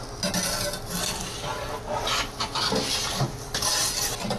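Pizza turning peel scraping and clinking against the clay biscotto stone in the oven mouth as the pizza is turned: several short scrapes and knocks.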